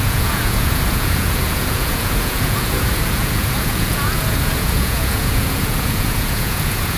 Sec., Keelung Rd., Xinyi Dist., Taipei City - Traffic noise